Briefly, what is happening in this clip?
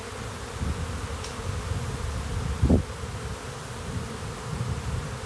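Honeybees buzzing around an open hive, a steady hum with low rumbling noise underneath.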